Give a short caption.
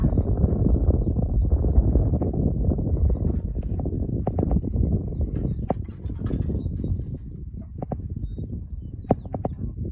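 A team of two Belgian mules walking as they pull a horse-drawn plow through garden soil, with hoof steps and scattered knocks and clinks from the harness and plow.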